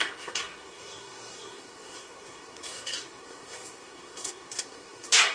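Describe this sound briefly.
Scattered metal clinks and knocks from handling a stick welder's electrode holder and steel parts on a steel welding table, over a steady hum.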